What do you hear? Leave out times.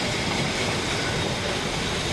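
Harz narrow-gauge steam train hauled by a 2-10-2 tank locomotive, 99 7245, pulling out and running past: a steady rumble and the clatter of the coaches' wheels on the rails.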